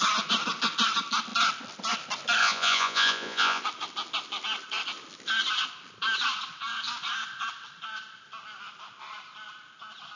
Imaging it's early in the morning about 4am in the summer. It's pitch black around you at a small pond in the middle of the forest. There is no civilization the next 5 kilometers around you. You can't see the hand in front of your eyes. Suddenly a few geese are waking up, get scared and fly away. That was such a shocking moment! O.O
Recorded with two Rode M2.